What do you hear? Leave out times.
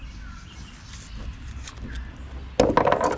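Knife work on a large sheepshead: short scraping and cutting noises and light knocks against a plastic cutting board, several coming as brief loud rasping bursts.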